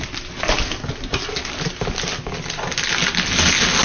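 Gift-wrapping paper rustling and crinkling as a wrapped box is handled, turning to louder tearing of the paper near the end.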